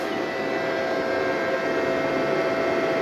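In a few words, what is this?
solar inverter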